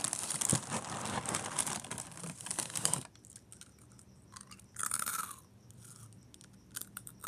Sound effects > Human sounds and actions
Eating a cereal thats crunchy and the hand movement on the bag